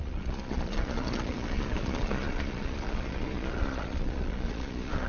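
Giant Trance 3 mountain bike rolling fast down a dirt singletrack: knobby tyres on packed dirt with small clicks and rattles from the bike, and wind rushing over the GoPro microphone. A brief clatter comes near the end.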